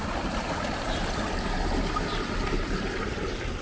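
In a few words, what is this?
stream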